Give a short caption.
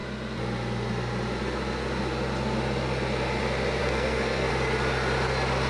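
TYM T474 compact diesel tractor running steadily under load as it pulls a land plane through loose dirt, growing louder as it comes closer.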